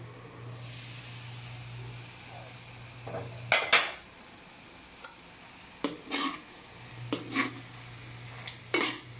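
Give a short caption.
Metal spatula scraping and clanking against a metal wok, stir-frying a ground meat and corn filling.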